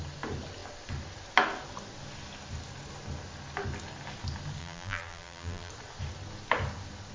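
Dalia (broken-wheat) patties shallow-frying in hot oil, sizzling steadily, with a few sharp clinks of a metal spoon against the pan as they are turned.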